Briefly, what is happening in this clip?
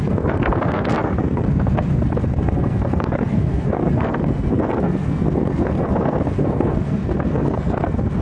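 Heavy wind buffeting the microphone aboard a moving boat, over a low steady engine drone and the rush of its churning wake.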